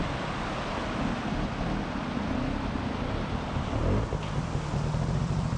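Trials motorcycle engine running at low revs, its pitch rising and falling as the rider feeds the throttle. It is heard over the steady rush of a swollen stream and wind on the microphone.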